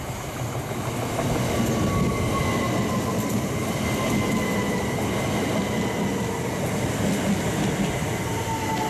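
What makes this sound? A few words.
train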